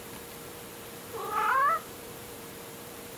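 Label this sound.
cat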